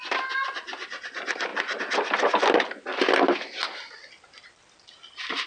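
Rapid scratchy strokes of a small hand saw cutting through EVA foam, growing louder, then a single knock a little after three seconds and a sharp click.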